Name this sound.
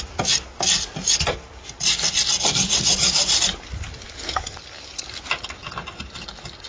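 hand tools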